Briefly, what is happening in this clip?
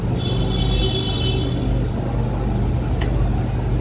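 Steady low machine hum, typical of a laser cutter's exhaust fan and air pump running, with a few short high chirps here and there.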